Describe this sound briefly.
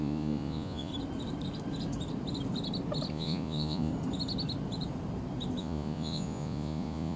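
Birds calling at a pond: many short high chirps throughout.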